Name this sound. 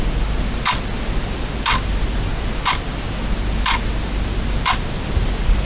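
clock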